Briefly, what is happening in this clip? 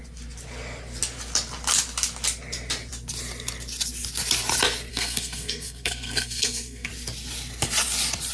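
Pokémon booster pack's foil wrapper being torn open and crinkled.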